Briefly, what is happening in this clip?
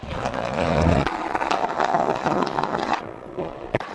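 Skateboard wheels rolling over rough tarmac and paving, with a few sharp clacks of the board striking the ground as tricks are popped and landed.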